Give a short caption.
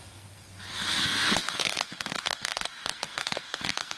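'Calling All Cars' firework fountain spraying sparks with a steady hiss and dense, irregular crackling pops.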